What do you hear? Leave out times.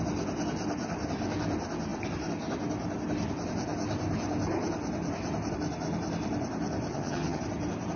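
Graphite pencil scratching lightly on paper in small shading strokes, faint and continuous.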